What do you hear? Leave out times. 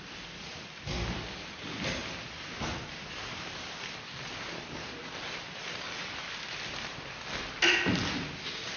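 People getting up from their seats: chairs shifting and knocking on a parquet floor, with clothing rustling and shuffling steps.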